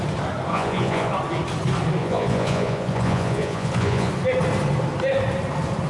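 A basketball bouncing on a wooden sports-hall floor, with several sharp bounces in the second half. Players' voices call out across the court throughout.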